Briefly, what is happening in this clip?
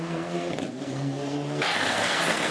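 Mitsubishi Lancer Evolution rally car's turbocharged four-cylinder engine at full throttle, revving up through the gears with short lifts between shifts.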